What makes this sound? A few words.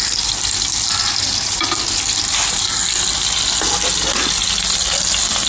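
deep frying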